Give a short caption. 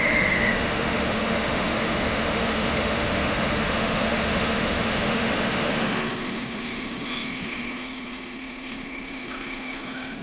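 SU42 diesel locomotive idling steadily while standing with its train.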